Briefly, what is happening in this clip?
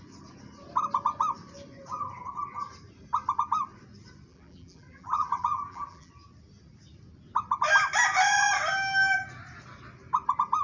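Zebra dove cooing in short rattling phrases of quick notes, repeated over and over with brief gaps.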